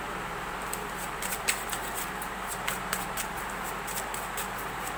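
Tarot cards being shuffled by hand: an irregular scatter of soft card clicks and flicks, over a steady low hum.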